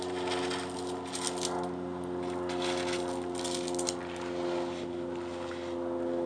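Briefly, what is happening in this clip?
Small stones and gravel clicking and rustling as they are scooped up and handled in gloved hands, a few faint clatters scattered through. Under them runs a steady low mechanical hum.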